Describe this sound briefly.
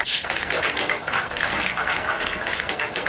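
A person shushing.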